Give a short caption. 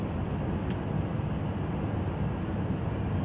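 Steady low rumble of background noise, with a couple of faint ticks.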